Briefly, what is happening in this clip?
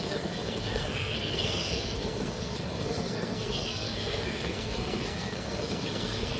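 Birds chirping and calling in short, repeated phrases over a steady rushing background noise.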